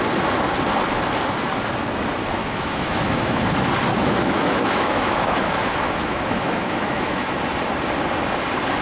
尚海灘, Zhubei City, Hsinchu County - beach
in the beach, Sound of the waves, High tide time
Zoom H2n MS+XY
Hsinchu County, Taiwan, 26 August 2017